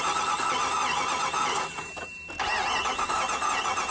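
1998 Jeep Grand Cherokee's 5.9-litre Magnum V8 cranking on its starter without firing. It stops about two seconds in, then cranks again; the engine will not start.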